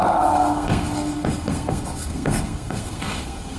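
Chalk writing on a chalkboard: a handful of short, sharp taps and scratches, spaced irregularly, as a word is written out.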